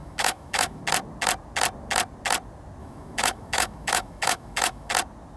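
Canon 80D DSLR shutter firing in continuous bursts at about three frames a second: seven shots, a short pause, six more, and another burst starting near the end.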